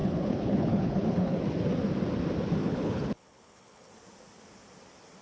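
Mountain stream rushing over rocks close by, a steady loud rush of water. It cuts off suddenly about three seconds in, leaving a much fainter steady hush.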